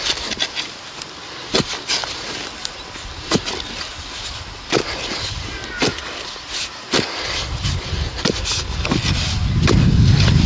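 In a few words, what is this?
hoe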